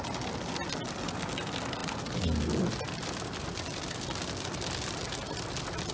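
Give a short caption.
Hail mixed with rain pelting a car's roof and windshield as a dense, steady pattering, heard from inside the car.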